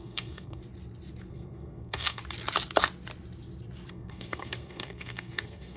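Wrapper of a 2001 Topps Heritage football card pack being torn and peeled open by hand, crinkling in short crackly bursts. The loudest rips come about two and a half seconds in.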